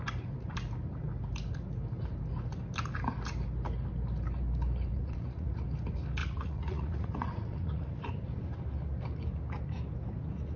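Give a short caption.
A person chewing a bite of fried egg roll with her mouth closed: soft wet chewing with scattered small crunchy clicks, over a low steady hum.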